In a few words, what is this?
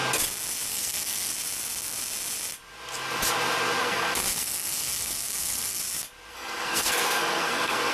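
welder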